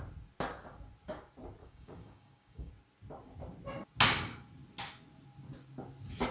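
Silicone spatula stirring and scraping thick choux dough around a stainless-steel pan: irregular soft knocks, scrapes and slaps of the dough against the metal. One sharp, louder knock comes about halfway through.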